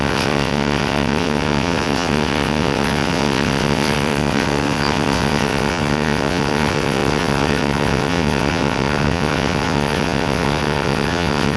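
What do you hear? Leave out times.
Rice combine harvester running close by as it moves along and cuts standing rice.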